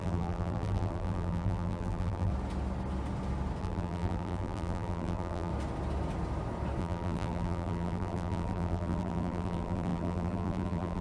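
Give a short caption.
Volvo B7TL double-decker bus's D7C six-cylinder diesel engine and drivetrain running steadily while the bus is under way, with road noise, heard from inside the lower deck.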